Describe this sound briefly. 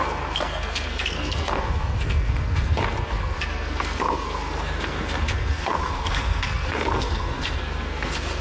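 Tennis ball struck back and forth in a long baseline rally on a hard court.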